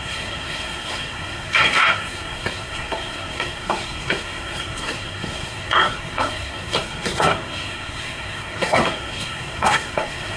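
Wooden spatula stirring mashed potatoes in a metal pan, knocking and scraping against the pan at irregular intervals, with a brief ring after each knock. The loudest are two knocks close together about one and a half seconds in.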